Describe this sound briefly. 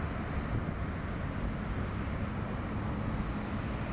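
Steady, loud road traffic noise.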